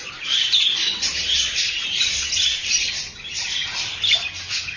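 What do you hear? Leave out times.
Hagoromo budgerigars, a Japanese frizzle-feathered budgie variety, chattering and warbling almost without a break, with only short pauses.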